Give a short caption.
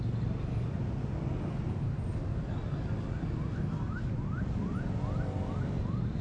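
Siren yelping.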